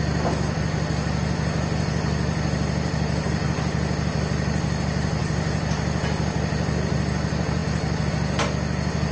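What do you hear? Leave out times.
John Deere 317 garden tractor's Kohler twin-cylinder engine idling steadily, held at idle because its throttle isn't working. A few faint clicks sound over it.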